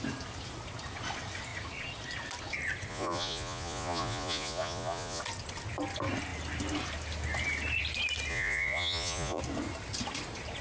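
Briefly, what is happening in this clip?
Wooden spoon knocking and scraping inside a wooden butter churn as fresh, wet butter is scooped out through its side hole: scattered sharp clacks among wet, sloshing sounds. Birds chirp briefly now and then.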